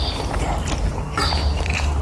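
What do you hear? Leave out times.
A person eating noodles close to the microphone.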